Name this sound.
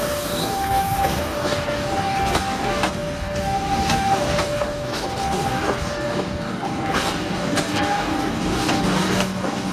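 level crossing alarm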